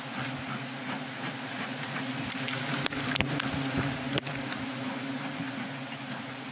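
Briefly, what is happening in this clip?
A dense colony of wild honey bees buzzing steadily on their open comb, over a steady hiss from the smoker blowing smoke onto them.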